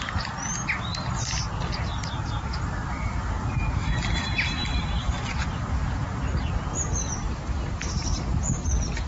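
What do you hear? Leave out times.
Outdoor countryside ambience: small birds chirping and calling now and then over a low, gusty rumble.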